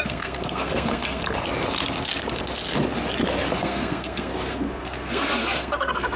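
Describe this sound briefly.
Crisp fuchka (pani puri) shells being cracked open with the fingers and crunched, with scattered clicks and crackles.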